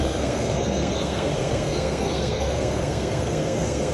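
Steady low background rumble of the woods, with a few faint, brief high bird chirps.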